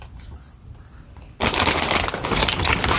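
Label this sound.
plastic bag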